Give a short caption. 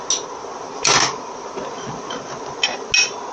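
Irregular metallic clicks and clinks as an aluminium transmission valve body and small parts are handled on a ribbed metal tray.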